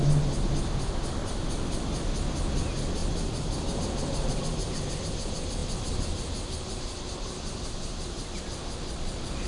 竹21鄉道, Guanxi Township, Hsinchu County - Under the high-speed high road
Under the high-speed high road, Traffic sound, Cicadas, Bird call, Binaural recordings, Sony PCM D100+ Soundman OKM II